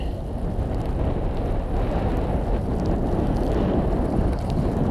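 Wind rushing over a camera microphone on a fast run down a groomed ski slope: a steady, loud, low rumble that grows a little louder after about a second and a half.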